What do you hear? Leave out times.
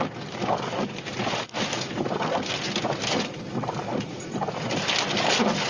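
Strong, gusting wind and driving rain from a tornado crossing the road close by, buffeting the microphone.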